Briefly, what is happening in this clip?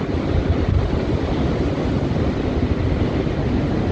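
Wind buffeting a phone microphone, with a steady wash of sea surf behind it.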